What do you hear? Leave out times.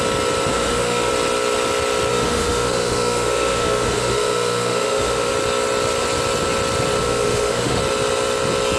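Electric tattoo machine running continuously with a steady motor hum of unchanging pitch while its needle works the skin.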